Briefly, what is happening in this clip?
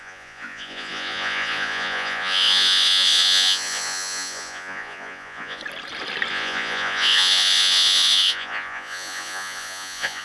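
A scuba diver breathing underwater through a regulator.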